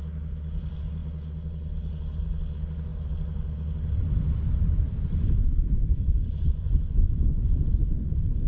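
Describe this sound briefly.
John Deere 8530's six-cylinder diesel engine working under load as it pulls a seven-furrow plough, a steady drone.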